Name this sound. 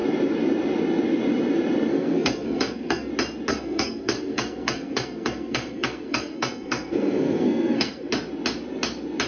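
hammer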